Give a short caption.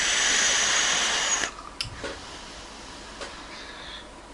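A long drag on a vape.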